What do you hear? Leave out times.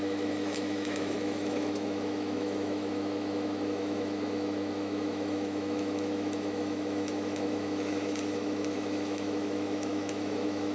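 DC TIG welding arc from an R-Tech TIG 261 inverter welder, brazing silicon bronze onto a cast iron gearbox: a steady electric hum with faint scattered crackles, held at an even pitch throughout.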